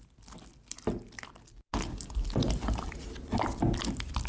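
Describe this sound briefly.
Silicone spatula stirring and folding thick custard cream in a glass bowl: irregular sticky, squelching strokes.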